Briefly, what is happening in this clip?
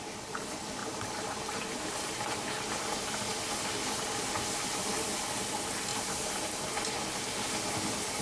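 A luchi deep-frying in hot oil in a steel wok, the oil sizzling steadily around the dough as it puffs, with a few light clicks of a perforated steel spatula against the pan.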